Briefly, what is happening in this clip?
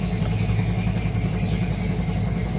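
Steady, high-pitched chorus of night insects over a low, even hum.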